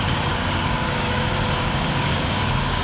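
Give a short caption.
Caterpillar 349E excavator's diesel engine running steadily under hydraulic work.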